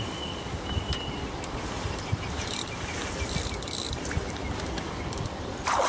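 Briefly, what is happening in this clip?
A hooked barbel splashing at the water's surface while being played on the line.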